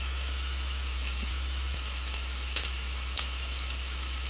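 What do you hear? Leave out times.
Typing on a computer keyboard.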